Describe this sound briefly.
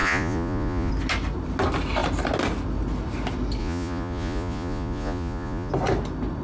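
A few light clicks and taps of plastic kitchenware being handled and set down.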